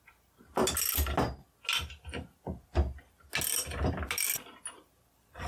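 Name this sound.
ratchet wrench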